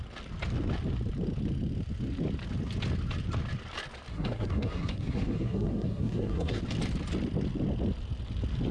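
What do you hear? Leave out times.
Mountain bike clattering over a rough trail during a fast descent, with wind rumbling on the camera microphone.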